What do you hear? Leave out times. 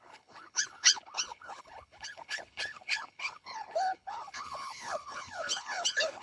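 A litter of Cardigan Welsh Corgi puppies crying together: many overlapping high-pitched whines and whimpers, broken by short sharp yips. They are puppies left alone without their mothers.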